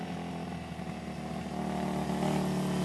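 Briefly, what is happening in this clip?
1979 Yamaha XS650's parallel-twin engine running.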